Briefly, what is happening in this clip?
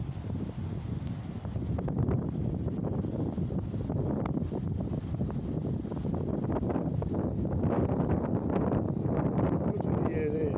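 Wind buffeting the phone's microphone over the steady rush of a fast, turbulent river.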